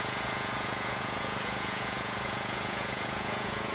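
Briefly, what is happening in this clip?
An engine running steadily at idle, with an even hum that does not change.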